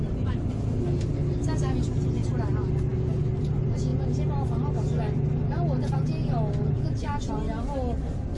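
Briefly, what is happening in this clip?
Steady low rumble of engine and road noise inside a moving vehicle's cabin, with quiet voices talking on and off over it.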